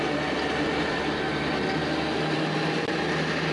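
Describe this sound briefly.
Badland electric winch running under load, its motor whining steadily as it pulls a car up the ramps onto a car trailer.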